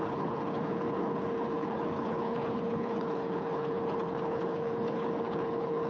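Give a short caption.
Hitachi Zaxis 210F amphibious excavator running.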